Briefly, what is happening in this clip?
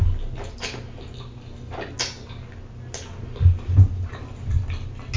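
Close-miked wet chewing and slurping of spaghetti in tomato sauce, with irregular sticky mouth clicks and smacks.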